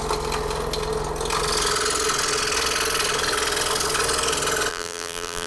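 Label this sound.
scroll saw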